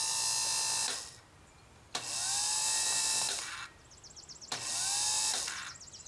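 Lawn tractor electric starter motor, its brushes just replaced, run free off a jump-starter power pack. It spins up three times with a rising whine that settles, each run a second or so long and ending in a snap as the lead is let go. It is a pretty weak starter.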